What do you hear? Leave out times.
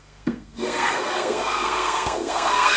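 Long metal hand plane, run on its side along the bench top, taking a shaving off the edge of a softwood board: two light knocks as it is set down.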